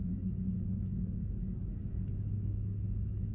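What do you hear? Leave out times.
Airbus A330-300 jet engines and airframe heard from inside the economy cabin: a steady low hum while taxiing.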